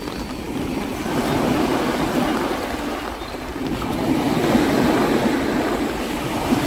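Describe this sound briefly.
Sea surf.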